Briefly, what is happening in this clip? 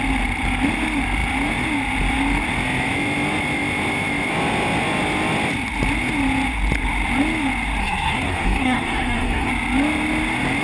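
Sprint car's V8 engine heard from on board, running hard and loud on the throttle. Its pitch rises and falls as the driver lifts and gets back on the power, with brief dips a few times.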